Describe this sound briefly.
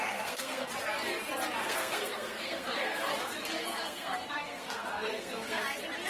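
Chatter of many women talking at once around banquet tables in a large room. A few short sharp clicks can be heard now and then.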